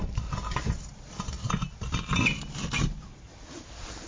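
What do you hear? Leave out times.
Metal clinking and clanking as lug nuts and tools are handled on concrete during a wheel change.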